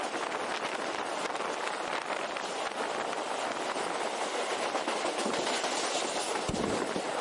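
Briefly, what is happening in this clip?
New York City subway train running at speed on the rails, a dense steady rumble with a couple of knocks.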